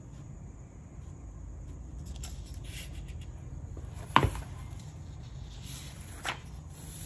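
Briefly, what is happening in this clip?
Paper pages of a spiral-bound sketchbook being handled and turned, rustling softly.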